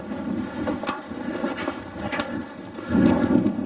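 Steady low outdoor rumble with two short, sharp clicks, the first about a second in and the second a little over a second later; the rumble grows somewhat louder near the end.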